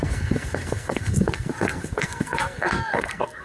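Quick footsteps of people running across grass, with low rumble on the microphone and faint voices behind.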